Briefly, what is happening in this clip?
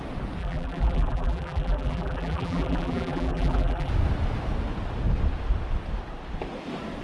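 Sea waves breaking and washing against a rocky shore, rising in surges, with wind gusting on the microphone.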